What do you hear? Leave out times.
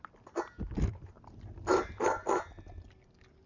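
A large dog eating a raw meal of meat and chicken bones, chewing with three short bursts of loud, sharp crunches and clicks.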